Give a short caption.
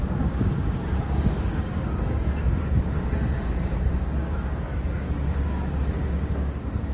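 Steady low rumble of a ferry boat's engine under way, with wind and water noise over the open deck.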